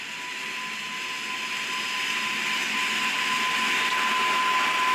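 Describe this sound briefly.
Regional electric multiple unit pulling out and passing on the rails, its running noise growing steadily louder. A thin steady whine sounds through the first two-thirds.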